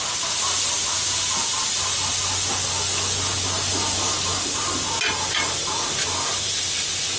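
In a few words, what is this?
boiling water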